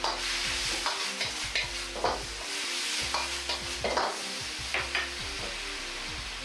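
Meat and vegetables sizzling in a hot wok as they are stir-fried, the metal ladle clacking against the wok again and again. A steady low hum runs underneath.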